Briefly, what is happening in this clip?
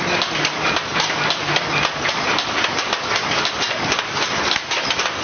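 Wooden hand looms at work: a dense, steady clatter of shuttles and beaters knocking, wood on wood, from several looms weaving at once.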